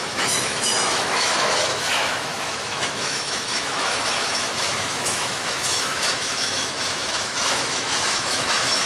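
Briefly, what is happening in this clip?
Double-stack intermodal freight train's loaded well cars rolling past: a steady, loud rumble and rattle of steel wheels on rail, with a constant run of clicks as the wheels pass over the track.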